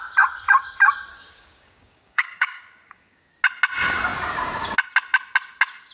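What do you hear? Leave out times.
Wild turkey calling.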